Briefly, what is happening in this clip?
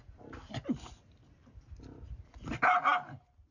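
A dog vocalizing.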